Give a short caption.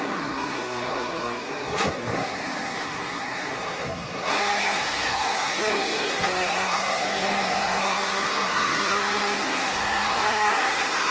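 Porsche 911 GT3 (992) flat-six pulling hard on a chassis dyno, its pitch climbing slowly through each gear and dropping sharply at each upshift, several times.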